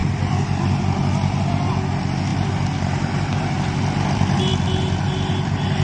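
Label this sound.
tractor engine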